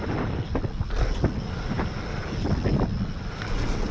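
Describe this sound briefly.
Wind rushing over an action camera's microphone as a mountain bike rides fast down a dirt trail, with knocks and rattles from the bike over bumps all the way through.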